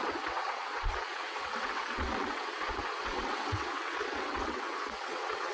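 Steady outdoor rushing noise, with wind buffeting the microphone in irregular low thumps.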